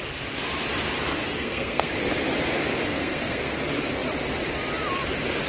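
Sea surf washing onto a sandy beach: a steady rush of waves.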